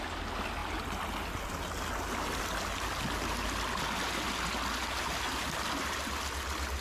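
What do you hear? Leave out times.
Fast river current rushing past a rocky bank.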